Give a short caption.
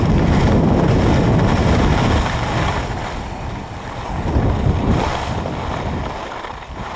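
Wind buffeting the microphone of a camera worn while skiing downhill, mixed with the hiss and scrape of skis on packed snow, swelling and easing with the turns.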